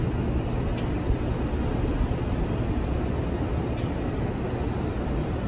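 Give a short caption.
Steady low rumble of city traffic.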